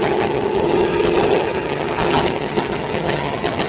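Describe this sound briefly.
Meitetsu Panorama Super limited express train pulling out of the station. Its motors whine in two tones that climb steadily as it gathers speed.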